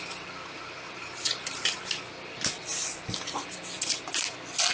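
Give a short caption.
Trading cards in hard plastic holders handled and set down by gloved hands: scattered light clicks, taps and rustles at irregular intervals, over a faint steady low hum.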